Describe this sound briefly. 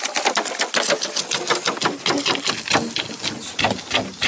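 Footsteps and carried gear on a portage trail, heard as a dense run of rapid clicks, knocks and rattles.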